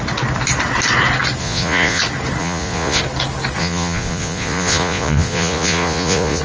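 Several Scottish Fold and Scottish Straight kittens eating dry kibble from a shared plate: faint, scattered crunches and clicks of chewing. One low thump about five seconds in.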